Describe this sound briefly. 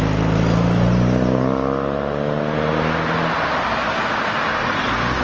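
Several cars pulling away and driving past one after another, their engine notes rising as each accelerates.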